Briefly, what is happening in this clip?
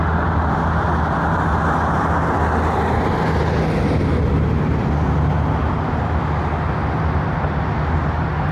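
Freight train's hopper cars rolling past.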